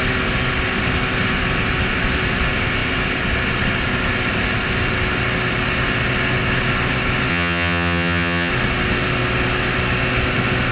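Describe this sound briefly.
Antique outboard motors running steadily at speed on small aluminium boats.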